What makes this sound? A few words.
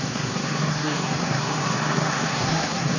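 vehicle engine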